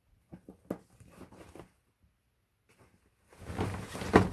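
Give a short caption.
A fabric pop-up cat tunnel rustling and scuffing as a cat paws and pushes at it while another cat lies inside. There are a few light taps and scrapes.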